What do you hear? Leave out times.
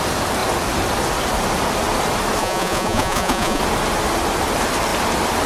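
Steady rain falling.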